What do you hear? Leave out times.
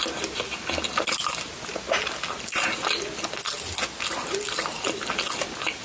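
Close-miked chewing of a bite of fried shrimp burger: soft, irregular crunching and moist mouth clicks as the breaded shrimp patty and bun are chewed.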